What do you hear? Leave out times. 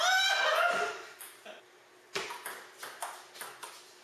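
Table tennis rally: the ball clicking off the paddles and the table in quick succession.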